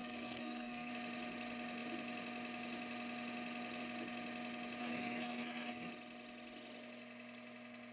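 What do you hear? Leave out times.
Metal lathe running while its cutting tool turns down a small metal collar, with a steady high-pitched squeal from the cut over the machine's hum.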